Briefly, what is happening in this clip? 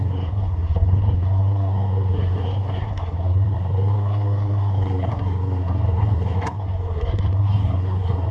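Side-by-side UTV engine running as it crawls over slickrock, the engine note dropping and picking up again several times with the throttle.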